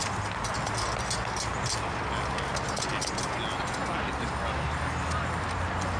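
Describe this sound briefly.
Horses' hooves clip-clopping on the jousting field.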